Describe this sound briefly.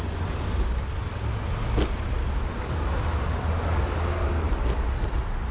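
Steady low wind rumble on a bicycle-mounted camera's microphone, with city traffic passing in the next lanes.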